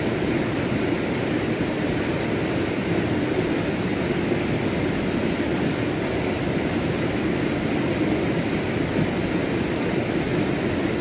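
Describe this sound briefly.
Shallow stream rushing over rocks and small rapids, a steady, unbroken rush of water.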